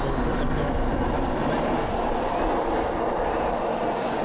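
Turbine engine of a radio-controlled L-39 Albatros model jet running as the model taxis: a steady rush with a high whine that rises a little about two seconds in and eases down again near the end.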